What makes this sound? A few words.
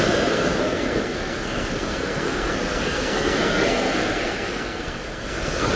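sea waves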